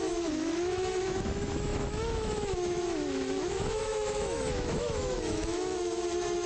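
Flywoo Explorer LR quadcopter's motors and propellers whining, the pitch sliding down and back up several times as the throttle changes during low flight.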